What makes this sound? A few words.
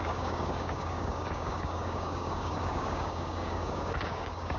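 motorcycle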